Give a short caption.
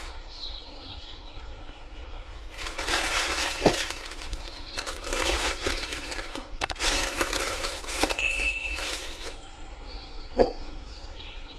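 Kitchen handling sounds: a silicone spatula scraping thick whipped cream around a glass bowl, a plastic piping bag crinkling, and occasional sharp clinks and taps.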